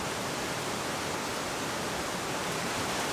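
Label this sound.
rain and river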